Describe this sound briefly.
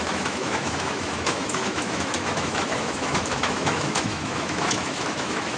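Steady rain-like hiss, most likely rain falling, with scattered faint clicks through it.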